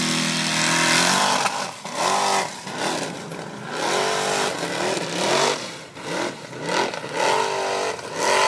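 Formula Offroad buggy's engine revving hard as it climbs a steep sand slope. It rises and holds high for nearly two seconds, then goes through a run of short rising and falling revs as the throttle is worked, and holds high again near the end.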